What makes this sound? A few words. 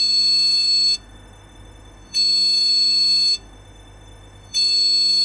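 motherboard buzzer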